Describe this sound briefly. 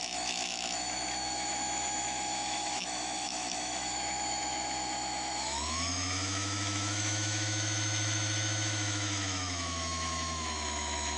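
Small 12 V kayak thruster's electric motor running out of water, its whine rising and falling in pitch several times as the speed knob is turned up and down, with a deep hum under the faster stretches.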